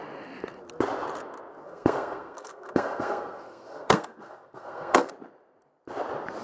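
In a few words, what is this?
shotgun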